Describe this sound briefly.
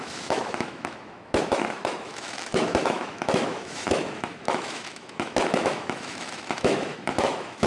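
Fireworks display.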